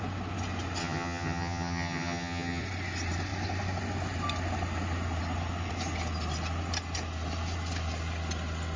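Komatsu D31P bulldozer's diesel engine running steadily, with scattered clicks and knocks.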